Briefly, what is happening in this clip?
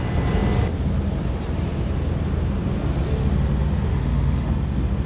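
Supercar engines, among them a Lamborghini Aventador's V12, running at low speed as cars roll past one after another in street traffic.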